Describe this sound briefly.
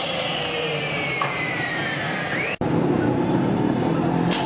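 An electric power tool works a small piece of wood with a loud whining motor. Its pitch sags each time the wood is pressed in and rises again as it is eased off, several times over.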